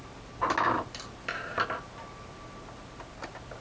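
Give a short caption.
Small clicks and taps of a screwdriver and screws being worked out of a 3DR Solo drone's plastic shell.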